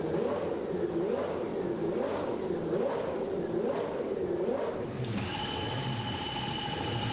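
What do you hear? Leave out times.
Historic Formula 1 racing engines revved in the pit garage, several cars heard in turn, blipped up and down repeatedly.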